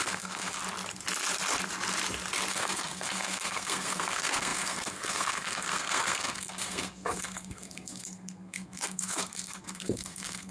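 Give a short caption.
A parcel's packaging being opened by hand: irregular crinkling and crackling, with occasional tearing and a few sharper cracks.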